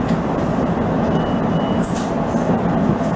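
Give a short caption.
Running noise of a Nishitetsu electric train heard from inside as it creeps to a stop at the platform: a steady low rumble and hiss.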